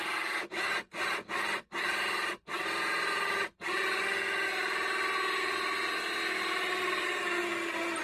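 Stanley FatMax cordless drill turning a hole saw through a board, the teeth rasping over the motor whine. For the first four seconds the trigger is pulsed in short stop-start bursts; after that the drill runs steadily as the saw cuts on through.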